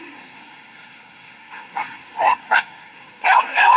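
A dog barking: two short barks, then a quick run of high yapping barks near the end.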